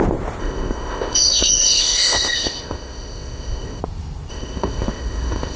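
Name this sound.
hornbill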